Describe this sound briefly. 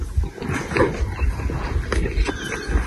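Lions feeding on a warthog kill, heard faintly as scattered clicks and low growling over a low rumble.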